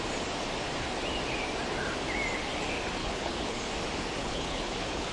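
Steady outdoor background hiss, with a few faint, short bird chirps between about one and two and a half seconds in.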